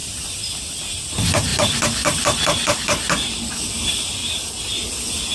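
A wooden spoon tapping a stainless steel mesh sieve full of damp potato starch: about nine quick, evenly spaced taps with a short metallic ring, starting about one and a half seconds in and lasting just under two seconds.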